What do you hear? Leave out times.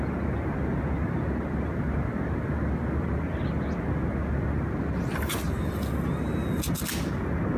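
Wind buffeting the microphone: a steady low rumbling noise.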